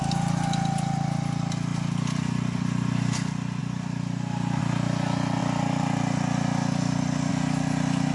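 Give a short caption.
Billy Goat walk-behind core aerator's small gasoline engine running steadily, with a few brief dips in loudness.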